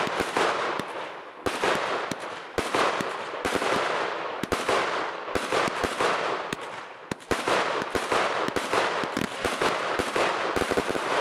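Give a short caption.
Klasek Dum Bum Mini, a 49-shot 25 mm bore firework barrage, firing very loud shots in rapid succession, with a few short lulls along the way.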